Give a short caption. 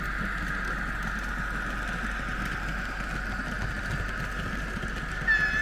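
Märklin H0 model trains running on the layout: a steady whir of motors and wheels on the track that slowly fades.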